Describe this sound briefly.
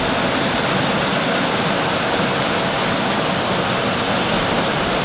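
1977 Gleaner M2 combine running while it harvests corn.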